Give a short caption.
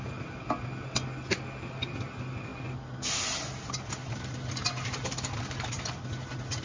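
Butter-and-flour roux being stirred in a stainless-steel saucepan.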